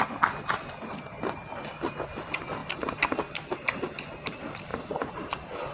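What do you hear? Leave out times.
Close-miked eating sounds: fingers working rice on a plate and chewing, heard as a run of short sharp clicks.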